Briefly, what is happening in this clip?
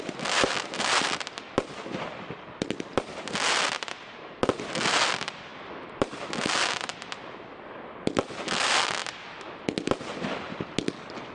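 36-shot, 30 mm consumer firework battery firing shot after shot.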